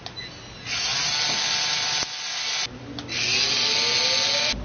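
3Doodler 3D pen's filament drive motor and gears running as it extrudes plastic: a mechanical whir in two runs of about a second and a half each, each starting just after a light click. A faint pitch rises during the second run.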